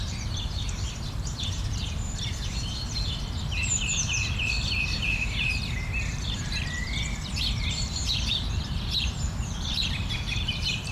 Friedhof Columbiadamm, Berlin, Deutschland - cemetery, spring ambience
cemetery, Friedhof Columbiadamm, Alter Garnisonsfriedhof, spring ambience, many bird live here.
(Sony PCM D50, DPA4060)
Berlin, Germany, 19 April 2019, 08:50